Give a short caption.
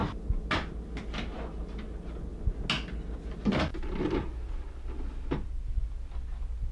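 About half a dozen sharp plastic clicks and knocks at uneven intervals as a DVD case is opened and handled and a disc is loaded into a DVD player.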